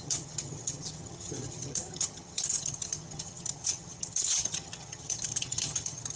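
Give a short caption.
A small knife blade picking and scraping at the seal of a stiff cardboard trading-card box, making irregular light clicks and scratches; the box is stuck shut, as if sealed with super glue.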